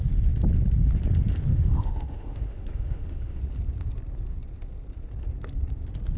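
Wind rumbling on the microphone of a moving e-bike on a dirt trail, with scattered small ticks and rattles; it eases off in the middle and picks up again near the end.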